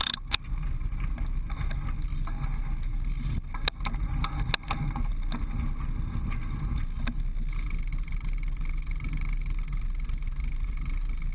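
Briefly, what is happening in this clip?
Steady wind rumble and tyre noise of a road bike riding, heard through a bike-mounted action camera.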